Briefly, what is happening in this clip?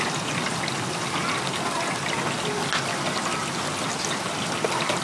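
Steady rain falling.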